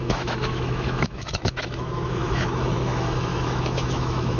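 Steady low machine hum, with a few sharp knocks and taps over it, the loudest about a second and a quarter in.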